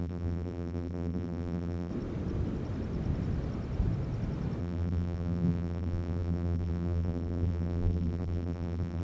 烏石鼻, Taiwan - Thunder
sound of the waves, Thunder
Zoom H2n MS+XY